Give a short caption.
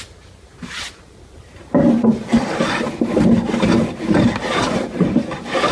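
Japanese hand plane (kanna) worked in rapid, repeated strokes across a wooden tabletop, taking fine shavings for the final smoothing of the surface. A few separate knocks come first.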